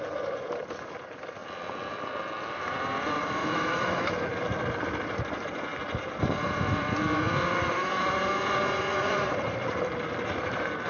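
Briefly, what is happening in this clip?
Talaria electric dirt bike riding a trail: the motor's whine rises and falls in pitch as the rider speeds up and slows down, over wind rush on the microphone, with knocks and rattles from bumps along the way.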